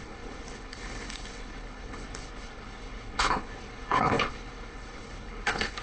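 A trading card being handled in a clear plastic sleeve and card holder: a few short rustles and scrapes of plastic, the loudest a little past the middle.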